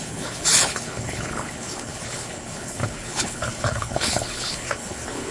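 Dogs sniffing and moving at a woven laundry basket: a Boston terrier inside it and another dog nosing at its rim. There is one sharp, noisy burst about half a second in and a few soft, short sounds past the middle.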